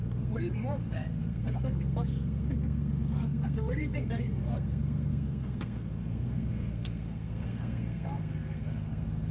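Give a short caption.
Pickup truck engine running, heard from inside the cab as the truck drives off-road.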